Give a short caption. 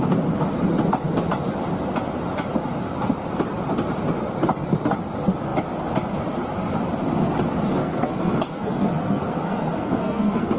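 Vintage railway passenger carriages rolling past on the track, a steady rumble with the wheels clicking and clattering over the rails.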